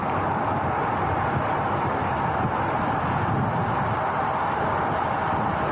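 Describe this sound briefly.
Steady rush of wind and road noise on the microphone of a road bike moving at about 39 km/h. The sound is even throughout, with no changes or breaks.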